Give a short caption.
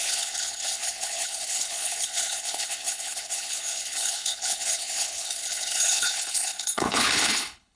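Small metal charms shaken in a cup, a continuous jingling rattle.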